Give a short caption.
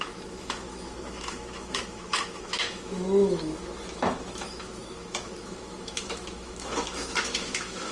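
A spatula clinking and scraping against a stainless steel frying pan as a fried egg is turned, with scattered sharp clicks and knocks throughout.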